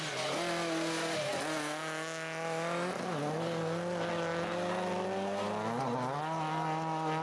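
Folk-race car engines running hard at high revs through a gravel corner, the pitch dipping and climbing again several times.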